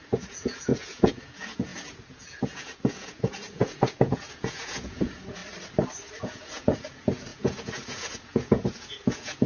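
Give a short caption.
Marker pen writing on a whiteboard: a quiet, uneven run of short strokes and taps as the letters are drawn.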